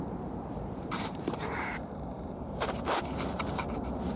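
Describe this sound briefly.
Paper forms rustling and crinkling as they are picked up and handled, with irregular scrapes and clicks throughout.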